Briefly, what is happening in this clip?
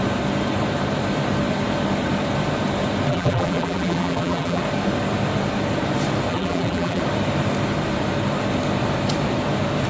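Steady fan hum with a faint steady whine.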